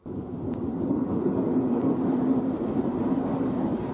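Diesel locomotive passing close by, its engine running loud and steady, with clicking from the wheels on the rails. The sound cuts in abruptly just after the start.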